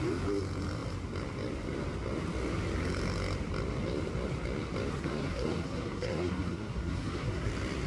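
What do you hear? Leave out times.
Several supercross motorcycles running on the dirt track, their engines overlapping in a steady, loud drone.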